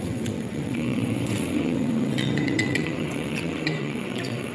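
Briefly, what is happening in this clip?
Metal spoon stirring a runny tomato and chili sauce mixture in a glass bowl, with scattered light clinks of the spoon against the glass and a wet squish of the liquid.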